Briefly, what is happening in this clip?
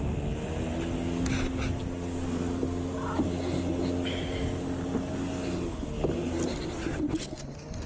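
A boat motor runs steadily while a wooden longboat is under way, with water rushing along the hull and wind on the microphone.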